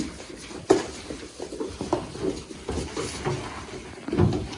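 Month-old Weimaraner puppies scampering and tussling on a sheet over the floor: uneven patter of paws with scattered light thumps, a sharper knock about a second in and a louder scuffle near the end.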